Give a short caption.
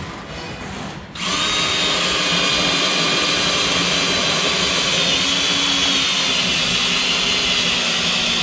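Cordless drill boring a bolt hole through a fiberglass boat deck.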